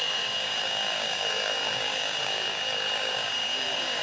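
Radio-controlled model helicopter flying low, its motor and rotor blades running with a steady high-pitched whine over a rushing drone.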